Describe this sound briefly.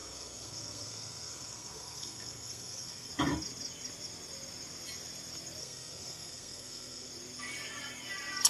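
Night-time insect chorus of crickets, a steady high pulsing chirring. A few short knocks sound over it.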